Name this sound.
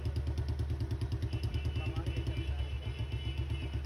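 vehicle engine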